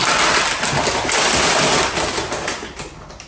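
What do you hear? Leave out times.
Rapid clicking and rattling of small metal PEX clamp rings being picked out of their container by hand.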